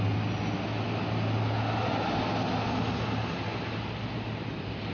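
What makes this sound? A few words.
bus engine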